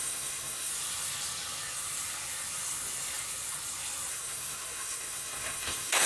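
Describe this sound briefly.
Unbattered potato slices sizzling in hot oil in an electric deep fryer, a steady hiss.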